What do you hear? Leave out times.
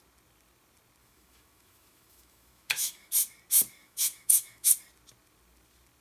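Rubber hand air-blower bulb squeezed in quick puffs, each a short hiss of air.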